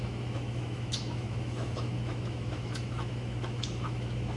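A person biting and chewing kernels off a cob of boiled sweet corn, with a few short, sharp clicks from the bites about a second in, around three seconds in and just before the end, over a steady low hum.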